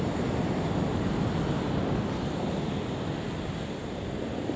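Distant IAE V2500 engines of an Airbus A321 at takeoff thrust, a steady low rumble as the jet rotates and climbs away, mixed with wind on the microphone.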